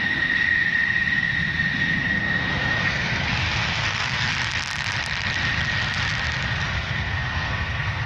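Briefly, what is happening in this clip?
F-16 Fighting Falcon jet engine on the runway.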